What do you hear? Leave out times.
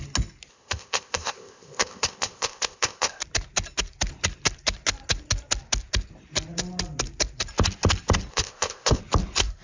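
Two heavy knives chopping minced chicken, red bell pepper and onion on a wooden board: rapid, rhythmic knocks of the blades on the wood, with a few short pauses. This is hand-mincing the meat together with the vegetables for kebab.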